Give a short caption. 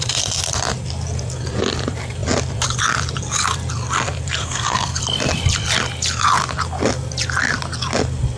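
Freezer frost being bitten and chewed: a series of sharp, crisp crunches in irregular clusters, over a steady low hum.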